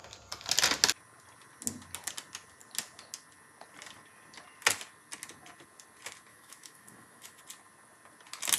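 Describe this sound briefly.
Plastic crisp packet being cut and worked by hand.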